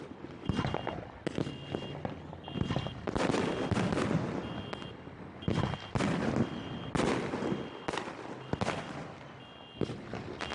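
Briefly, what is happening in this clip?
Fireworks display: aerial shells bursting in quick succession, sharp bangs mixed with stretches of crackling.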